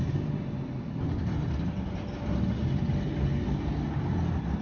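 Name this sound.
vehicle engine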